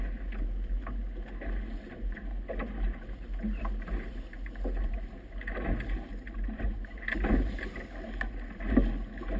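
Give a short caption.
Wind buffeting a camera microphone as a steady low rumble, with choppy river water slapping irregularly against a boat's hull.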